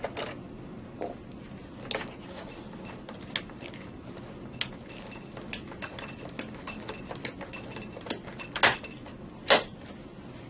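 An Eaton Series NRX circuit breaker being charged by hand, its spring-charging mechanism ratcheting: a series of sharp mechanical clicks at uneven intervals, the two loudest near the end.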